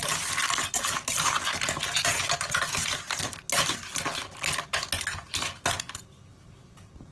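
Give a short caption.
Raw blue swimming crab pieces being tossed with kitchen tongs in a stainless steel bowl.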